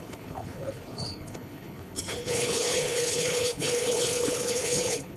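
A workshop tool runs in two stretches of about a second and a half each, with a short break between them. It makes a steady hiss with one constant tone, and the sound cuts off sharply.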